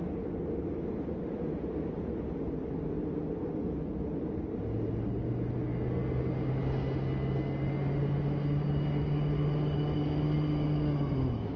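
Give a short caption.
Steady low rumble of a stormy sea.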